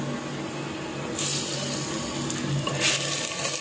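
Raw chicken pieces added to hot oil and browned onions in a clay pot and stirred with a wooden spoon, sizzling; the sizzle rises sharply about one and a half seconds in and again about three seconds in, over a steady low hum.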